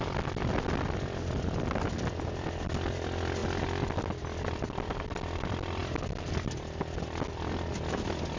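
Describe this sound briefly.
Roketa 250cc dune buggy's CN250 single-cylinder four-stroke engine running steadily through its exhaust while driving, with road and wind noise.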